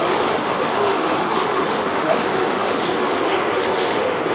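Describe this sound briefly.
Sumitomo SH125 hydraulic excavator's diesel engine running steadily as the machine works, a constant even noise with many short high chirps over it.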